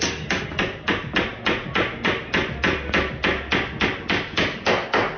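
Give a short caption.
Hammer tapping a bent hinge pin back down into a door's top hinge.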